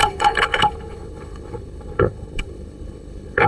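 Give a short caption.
Sharp metallic clicks and clinks of an Air Arms S410 air rifle being handled.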